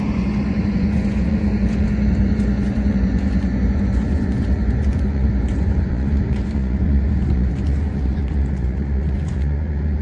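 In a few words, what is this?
excavator engine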